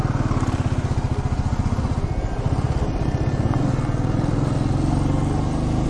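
Motorcycle engine running steadily while riding, its firing pulses thrumming evenly throughout.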